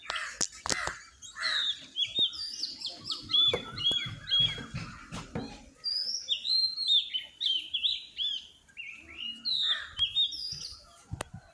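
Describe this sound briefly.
Small birds chirping and singing: rapid runs of short, high, hooked notes repeated over and over, with a few sharp knocks in between.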